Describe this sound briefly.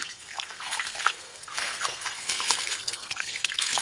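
Hands splashing and sloshing through shallow muddy water in a ditch, with irregular splashes and small wet slaps.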